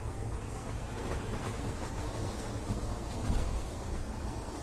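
Passenger train carriage running, heard from inside a sleeper compartment: a steady low rumble with rattling, and a heavier knock about three and a half seconds in.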